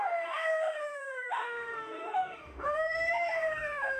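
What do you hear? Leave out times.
A man and two dogs, a yellow Labrador and a brown poodle, howling together.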